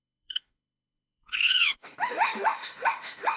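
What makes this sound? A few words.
animal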